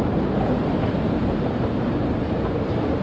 Bockenheim, Frankfurt am Main, Deutschland - frankfurt, fair, hall 9, moving staircases
Inside the fair hall 9. The sound of a big 4 level high double moving staircase rolling empty in the early morning hours.
soundmap d - topographic field recordings and social ambiences
Germany, 23 March 2012, ~07:00